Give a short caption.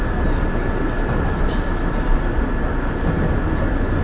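Running noise of a JR Central 117 series electric train heard from inside the cab at speed.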